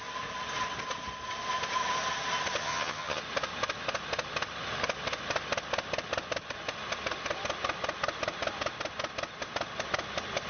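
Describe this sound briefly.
1949 John Deere BW tractor's two-cylinder engine being started.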